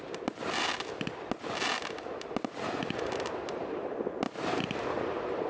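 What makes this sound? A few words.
fireworks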